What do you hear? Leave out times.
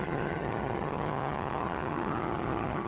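Four-stroke single-cylinder pit bike engine heard from onboard at full racing pace, revving up hard along the straights and dropping back into corners, over and over.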